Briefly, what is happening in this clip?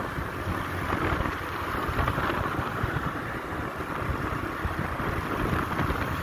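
Riding a motor scooter along a road: steady wind rushing over the microphone mixed with engine and road noise, rising and falling slightly with no distinct events.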